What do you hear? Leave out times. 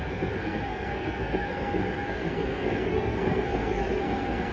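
Yokohama Municipal Subway 3000A train running through a tunnel, its Mitsubishi GTO-VVVF inverter motor drive whining over the rumble of wheels on rail.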